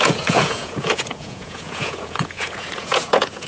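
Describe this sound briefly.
Hands handling a plastic-wrapped ballistic gel block on a table: a handful of sharp, light taps and knocks.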